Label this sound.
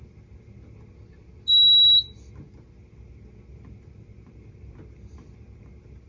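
fire alarm panel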